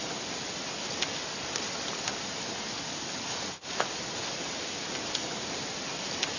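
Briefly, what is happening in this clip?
Steady hiss of heavy thunderstorm rain.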